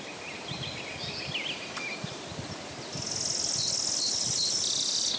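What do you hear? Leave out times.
Small birds chirping outdoors.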